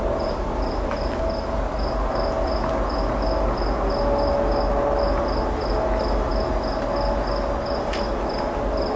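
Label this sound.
cricket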